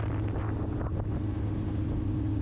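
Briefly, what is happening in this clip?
Kawasaki ZX-9R's inline-four engine cruising at steady revs, with gusts of wind buffeting the helmet microphone.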